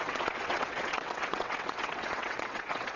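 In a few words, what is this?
audience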